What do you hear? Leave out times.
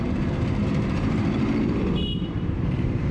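Steady rumble of road traffic and vehicle engines.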